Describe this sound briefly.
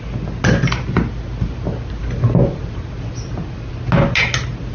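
A metal hand tool and small parts clicking and knocking against the plastic and metal housing of a chainsaw being taken apart.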